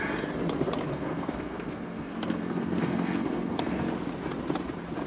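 Vehicle cabin noise while driving slowly over a rough dirt track: the engine running steadily, with scattered knocks and rattles as the vehicle bounces over the ruts.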